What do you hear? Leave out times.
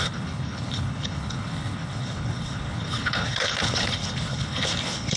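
Small folding saw blade of a Swiss Army Knife Camper cutting through a dry deadfall branch: quick back-and-forth strokes in three runs with short pauses between them.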